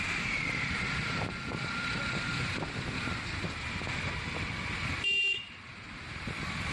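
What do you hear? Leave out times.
City traffic heard from a moving motorcycle: steady engine and road noise, with vehicle horns tooting now and then.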